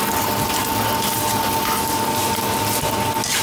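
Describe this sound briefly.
Fish cakes frying gently in a little oil in a nonstick pan, a soft steady sizzle under a constant high whine.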